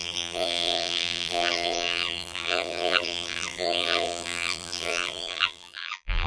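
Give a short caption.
Jungle ambience.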